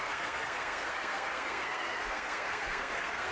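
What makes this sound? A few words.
audience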